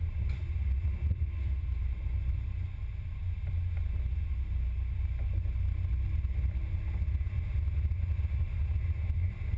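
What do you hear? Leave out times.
Scale RC crawler driving over a rough, muddy trail, heard from the body-mounted camera: a steady low rumble of motor and drivetrain vibration, with frequent small clicks and knocks from the chassis over bumps.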